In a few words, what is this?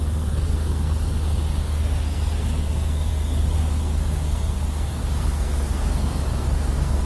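light aircraft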